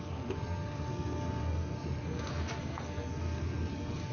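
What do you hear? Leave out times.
A steady, loud machine hum with a constant high tone above it, and a few light metallic clicks as scooter CVT pulley parts are handled and fitted onto the shaft.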